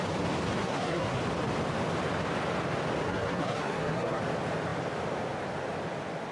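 Sea surf: a wave breaks at the start, then a steady wash of water that slowly eases off.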